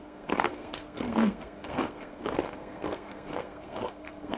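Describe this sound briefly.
A person chewing a mouthful of Pringles potato crisp.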